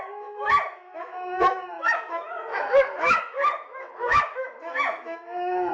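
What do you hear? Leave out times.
Salukis howling in chorus: several wavering howls overlap and rise and fall in pitch, broken by short sharp yips.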